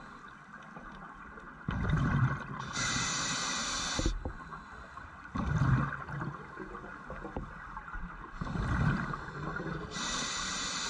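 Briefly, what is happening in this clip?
A scuba diver breathing through a regulator underwater.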